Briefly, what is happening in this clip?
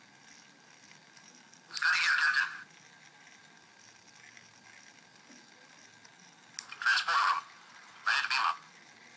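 Short recorded sound clips played through the small speaker of a Star Trek TOS communicator replica.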